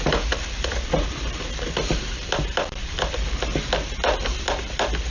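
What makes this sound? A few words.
blender base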